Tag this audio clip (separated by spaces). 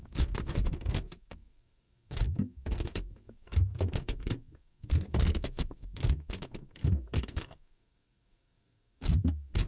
noise rustle thump